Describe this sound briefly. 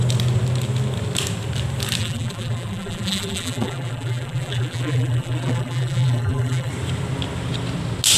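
Hands assembling a plastic handheld microphone: small clicks and taps as parts are fitted.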